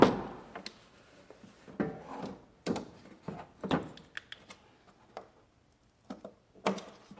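Sparse light clicks and knocks, about half a dozen, with near silence between them. They come from hand tools and plastic parts as a GMC Yukon's headlight assembly is unbolted and unplugged.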